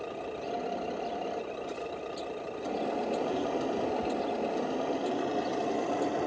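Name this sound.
RC truck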